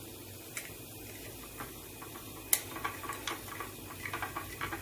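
Small screwdriver turning screws into a plastic-and-metal model car part: light clicks and ticks, with one sharper click about two and a half seconds in and a run of small ticks after it.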